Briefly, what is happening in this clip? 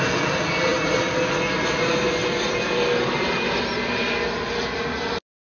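Jet airliner passing low overhead.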